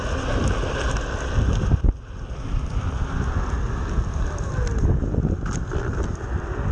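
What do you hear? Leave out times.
Onewheel XR electric board riding along on asphalt, its treaded tyre rolling on the pavement under steady wind noise on the microphone.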